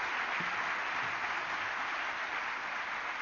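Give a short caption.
Large audience applauding steadily, slowly dying down.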